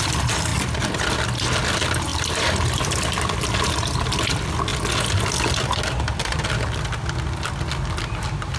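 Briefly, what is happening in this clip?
Kitchen tap running, water splashing as vegetables are rinsed by hand, with a few knocks of handling.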